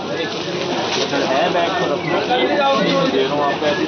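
Indistinct voices talking in a busy market shop, with general background bustle.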